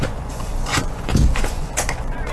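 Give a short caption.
Irregular clicks, taps and crinkles of shrink-wrapped trading-card boxes being handled and set down, with scattered sharper clicks.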